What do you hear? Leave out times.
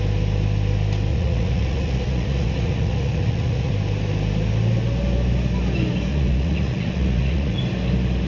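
Ferry engines running with a steady low drone under a wash of broad noise.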